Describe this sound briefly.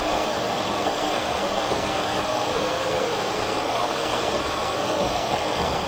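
Model diesel locomotives running on a model railroad layout: a steady running sound broken by a few sharp clicks.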